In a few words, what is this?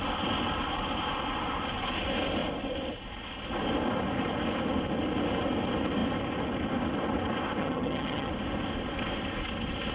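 wind noise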